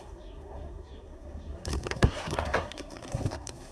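Handling noise from a camera being picked up and carried: a low rumble, then from about two seconds in a stretch of rustling and clatter with a sharp click.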